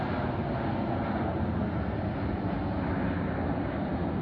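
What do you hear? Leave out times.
Twin Pratt & Whitney Canada JT15D turbofans of a 1980 Cessna Citation II at takeoff power through the takeoff roll and climb-out.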